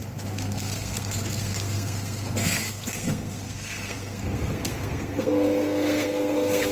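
Chips pouch-packing machine running: a steady low hum that stops about two and a half seconds in, with short clacks and plastic rustles. Near the end a steady horn-like tone sounds for about two seconds.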